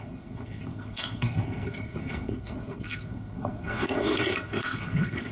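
Close-up eating sounds of biting meat out of a sauced lobster tail: scattered wet clicks and smacks, then a louder bite about four seconds in, followed by a sharp click.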